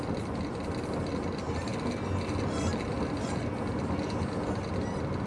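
Steady road and engine noise inside a moving car's cabin. A faint, brief high whine from a Pembroke Welsh Corgi puppy in its travel kennel comes about halfway through.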